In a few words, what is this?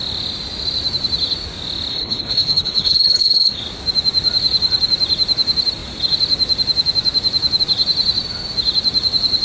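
insects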